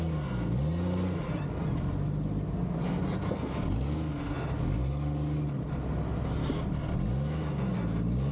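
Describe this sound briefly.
Off-road vehicle engine running under load, its pitch rising and falling repeatedly as the throttle is worked, with a few knocks.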